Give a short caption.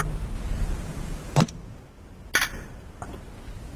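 Rifle firing.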